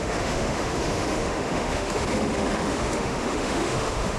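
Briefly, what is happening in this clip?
Rough sea surf washing and splashing against the boulders of a rock breakwater, steady throughout, with wind rumbling on the microphone.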